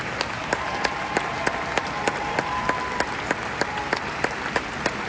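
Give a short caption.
Concert-hall audience giving a standing ovation, a dense wash of applause.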